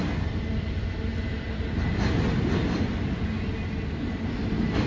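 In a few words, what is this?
freight train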